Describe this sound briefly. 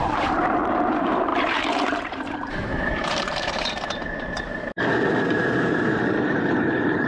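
Live cockles being shaken in a bucket of water to clean them: the water sloshes and churns with the shells rattling.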